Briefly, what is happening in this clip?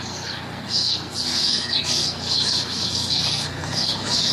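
Birds chirping.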